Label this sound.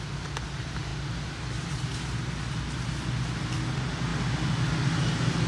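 vehicle engine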